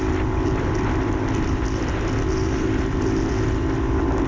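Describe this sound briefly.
Puch 250 TF's split-single two-stroke engine running while the motorcycle is ridden at a steady speed.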